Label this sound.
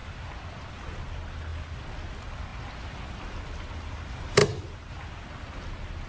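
background noise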